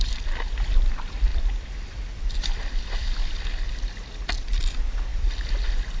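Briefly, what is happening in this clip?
Stand-up paddleboard paddling on calm sea water: the paddle dipping and pulling through the water, with short splashes and drips at irregular moments over a steady low rumble.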